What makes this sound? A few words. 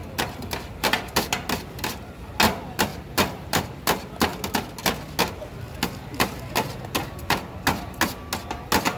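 spatula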